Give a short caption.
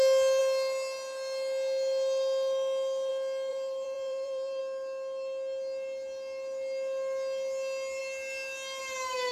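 American Signal T-128 outdoor warning siren sounding a wail.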